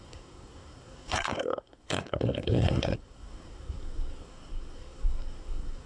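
Two short bursts of crackling and knocking close to the microphone, one about a second in and a longer one from about two to three seconds in, typical of a camera being handled.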